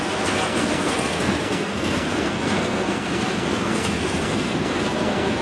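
Freight train of covered hopper cars rolling past, a steady loud rumble of steel wheels clacking over the rail joints.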